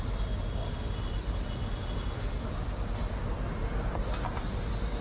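Steady low rumble and hiss of background machinery noise, with a couple of short knocks about four seconds in.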